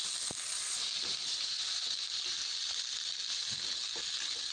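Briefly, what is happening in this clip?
Shredded cabbage and chicken liver sizzling in a hot wok, a steady frying hiss, with light scrapes and taps of a spatula as the food is stirred.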